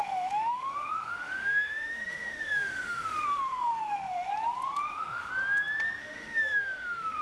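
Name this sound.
siren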